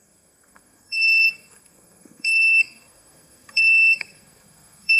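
Handheld carbon dioxide detector's alarm beeping: four short, high-pitched beeps about 1.3 seconds apart. It is warning of too much carbon dioxide, with the reading over 2000 ppm.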